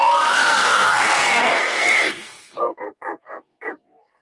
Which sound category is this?
Sound effects > Human sounds and actions